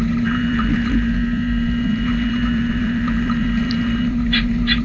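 Brother Speedio U500Xd2-5AX machining center milling aluminium with a 16 mm three-flute end mill: a steady, even cutting hum over the hiss of flood coolant. Two brief higher-pitched squeaks come near the end.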